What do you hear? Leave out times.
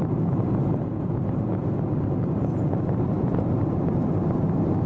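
Airliner cabin noise in flight: the jet engines and the airflow over the fuselage make a steady low rush that does not change.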